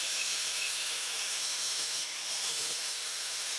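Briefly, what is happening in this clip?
Handheld angle grinder grinding the steel blade of a khara, a sacrificial chopper, to sharpen it: a continuous grinding hiss over the motor's whine, whose pitch dips and recovers as the disc is pressed into the metal.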